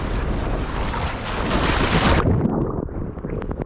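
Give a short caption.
Wind buffeting the action camera's microphone, mixed with water rushing past a windsurfing board under sail, as a loud steady rushing.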